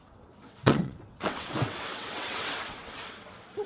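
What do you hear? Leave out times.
Motor yacht's hull crashing into a moored boat: heavy knocks and thuds.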